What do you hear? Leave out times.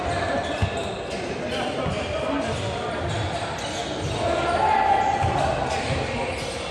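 A basketball dribbled and bouncing on a hardwood gym floor during a game, in the echo of a large gymnasium, over the voices of players and spectators calling out and chatting.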